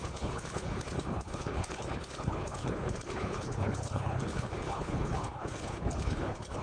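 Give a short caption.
Racing horses' hooves clattering on a paved road as rekla sulky carts pass, under loud voices.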